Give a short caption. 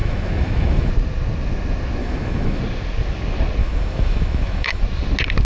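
Wind buffeting the microphone on a sailing catamaran under way at sea, a steady low rumble.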